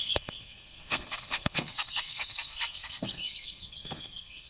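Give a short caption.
Garden birdsong: many small birds chirping and twittering in quick high notes, with scattered short sharp clicks.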